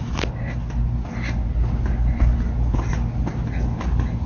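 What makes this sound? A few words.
footsteps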